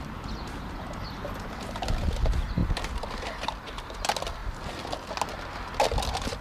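Hollow plastic surprise eggs clacking and knocking against each other as they are handled in a pile, in scattered sharp clicks over a low rumble, with children's voices faint at times.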